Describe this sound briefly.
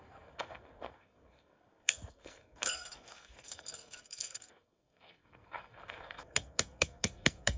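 Metal tent poles of an instant cabin tent clicking and rattling as the poles are set and the tent is raised.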